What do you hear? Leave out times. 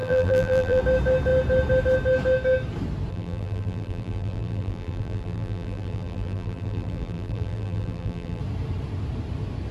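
Train door-closing warning.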